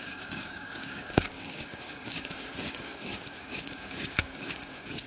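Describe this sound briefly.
Screwdriver twisting a brass safety-valve part against its seat in a vise-held fitting, lapping it with Brasso paste: an irregular gritty scratching and rubbing.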